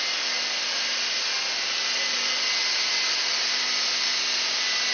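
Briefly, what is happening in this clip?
Nine Eagles four-channel electric coaxial RC helicopter in flight: its small electric motors and twin rotors whir steadily with a high whine that shifts slightly in pitch.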